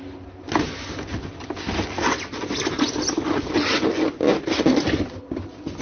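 Cardboard box flaps and styrofoam packing being handled, rubbing and squeaking against each other. The handling starts about a second in and dies down after about five seconds.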